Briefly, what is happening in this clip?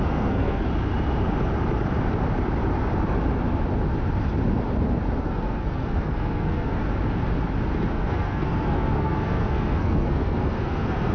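Steady street noise of passing road traffic, with a continuous low rumble.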